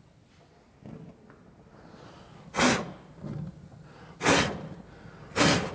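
A person blowing hard at a lit gas grill burner to put out its flame: three sharp puffs of breath in the second half.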